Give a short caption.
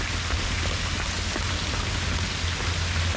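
Light rain falling steadily, with many small irregular drop ticks over an even hiss and a low rumble.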